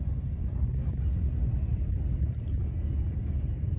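Steady low rumble of a moving SBB passenger train, heard from inside the carriage.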